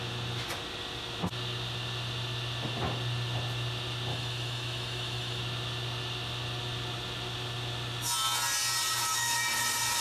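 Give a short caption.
Craftsman table saw running with its blade spinning free.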